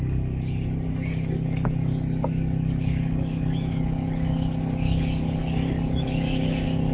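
A boat's generator running with a steady low hum, under the constant chatter of many birds calling.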